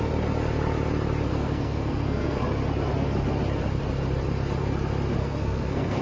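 Steady low rumble of a moving vehicle travelling at an even speed, with no change in pitch.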